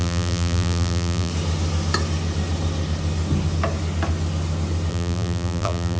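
Beef mince frying in oil in a pressure cooker, a steady low sizzle, while a steel ladle stirs in ginger-garlic paste and clinks against the pot about five times.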